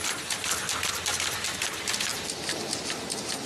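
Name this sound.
clicks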